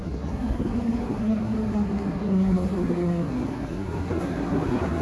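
London Underground Bakerloo line 1972 Stock train rumbling through the tunnel as it arrives at the platform, growing louder as it nears. A low hum slides down in pitch in the first half.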